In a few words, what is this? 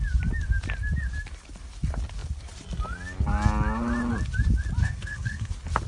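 cow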